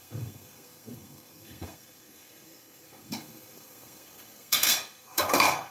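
Metal idli plates knocking and clattering as they are handled and fitted onto the idli stand's central rod: a few light knocks, then two louder metallic clatters near the end.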